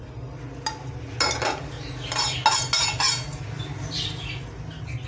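Metal spoon clinking and scraping against cookware, a string of short clinks over a few seconds, with a steady low hum underneath.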